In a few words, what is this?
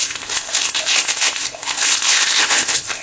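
card pack wrapper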